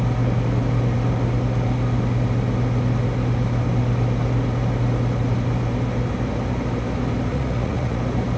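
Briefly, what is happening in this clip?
Freezer running with a steady low hum that stays even throughout.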